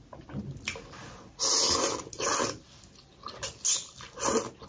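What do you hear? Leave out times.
A person slurping thukpa noodles from chopsticks and chewing. Quieter mouth sounds come first.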